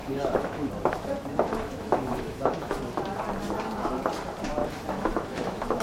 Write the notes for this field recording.
spring night, people talking, stony streets, walking ...